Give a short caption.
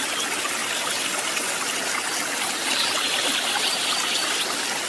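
River water flowing over rocks in a steady, even rush.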